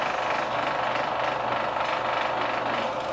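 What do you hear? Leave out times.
A benchtop drill press runs as it bores holes through a knife-handle scale, with a steady motor-and-spindle whine in two runs.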